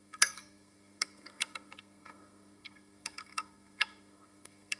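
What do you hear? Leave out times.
Irregular metallic clicks and taps of an Allen key working the bolts of a monitor-arm desk clamp, with the metal parts knocking as they are handled. A faint steady low hum runs underneath.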